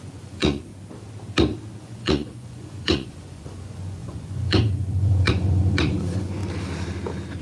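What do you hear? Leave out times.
Mallet striking a leather background stamping tool.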